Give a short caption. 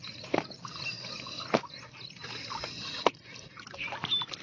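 Shallow water splashing and sloshing around a person wading and working a fine mesh fishing net, with many short sharp splashes of small fish flapping in the net.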